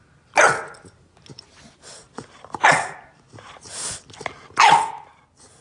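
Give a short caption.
English bulldog puppy demand barking in protest.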